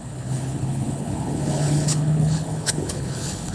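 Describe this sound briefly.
A low engine hum whose pitch rises slightly and falls again.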